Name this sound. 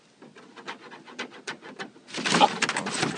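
dog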